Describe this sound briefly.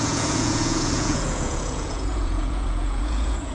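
Heavy diesel vehicle engines running under load.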